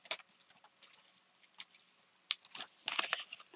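A sheet of paper crackling as it is peeled off a paint-covered Gelli gel printing plate and stencil. There are faint ticks and rustles at first, then a denser run of crisp crackles in the last second and a half.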